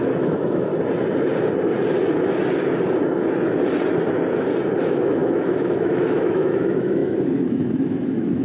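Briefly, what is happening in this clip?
Propane-fired backyard foundry furnace running: the burner's steady roar while it melts aluminium in the crucible.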